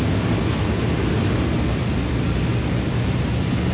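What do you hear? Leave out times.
A ferry's diesel engines running with a steady low rumble.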